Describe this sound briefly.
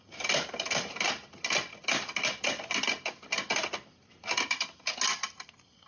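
Plastic mechanism of a toy Mack garbage truck clicking rapidly as a hand works its side lever and arm. The clicks come in runs.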